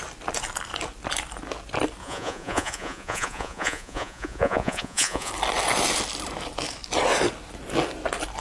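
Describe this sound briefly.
Close-miked eating: a crusty twisted bread loaf being bitten and chewed, with many sharp, irregular crunches.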